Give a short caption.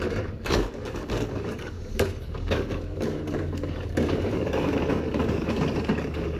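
Garbage truck's engine and hydraulics running steadily while wheeled recycling and organics carts are tipped into its hopper by the lifters: repeated bangs of carts against the tipper arms and clattering, cracking refuse dropping in.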